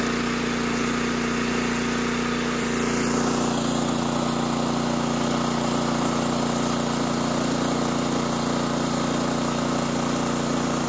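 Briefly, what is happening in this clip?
Engine of a Norwood LM29 portable bandsaw mill running steadily.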